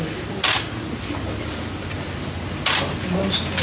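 Three short sharp clicks: one about a second in, then two close together near the end.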